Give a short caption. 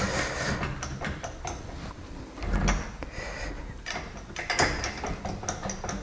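Scattered light clicks, clinks and small knocks of hands and parts being handled around the sterndrive, with no engine or power tool running.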